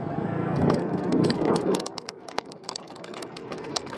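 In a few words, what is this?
motor scooter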